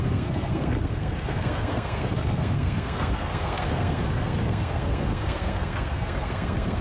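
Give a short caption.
Steady wind rumbling on the microphone over the wash of choppy sea water.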